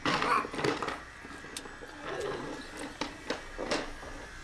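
Spit-roasted whole chickens being torn apart by hand: wet tearing of meat and crackling of the roasted skin, in irregular bursts.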